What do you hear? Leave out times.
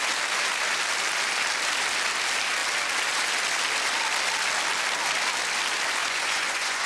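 Studio audience applauding steadily and at length.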